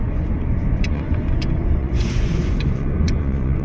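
Steady low rumble of a car's engine and tyres heard from inside the cabin while driving, with a few light clicks and a brief hiss about two seconds in.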